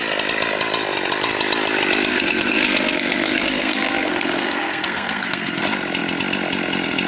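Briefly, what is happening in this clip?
Gasoline walk-behind lawn mower running steadily as it is pushed through dry grass.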